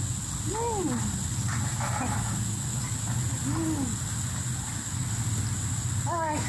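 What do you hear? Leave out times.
Horses being hand-fed treats at a gate, heard quietly over a steady low hum.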